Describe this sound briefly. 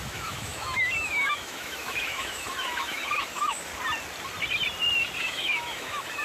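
Birds calling again and again over the steady rush of a shallow river.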